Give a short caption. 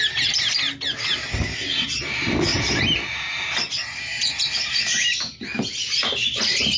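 A flock of caged lovebirds and other small parrots chattering: many overlapping high-pitched squeaks and chirps, with scattered knocks and rustles.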